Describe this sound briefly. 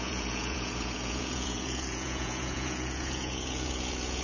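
Massey Ferguson 245's three-cylinder diesel engine working at high revs under heavy load, hauling a sugarcane-laden trolley. The revs sag and climb again a few times.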